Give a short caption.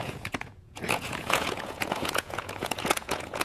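Plastic bag of small parts crinkling and rustling as hands rummage through it.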